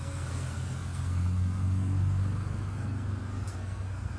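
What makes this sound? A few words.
rumble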